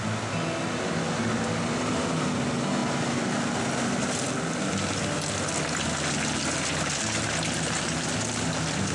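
Toyota LandCruiser 80 series 4.2-litre turbo diesel engine running as the 4WD drives past. From about halfway through, its tyres crunch over loose rocks.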